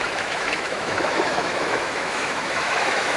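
Sea waves surging and washing against a rocky shore, a steady rush of water that swells louder near the end.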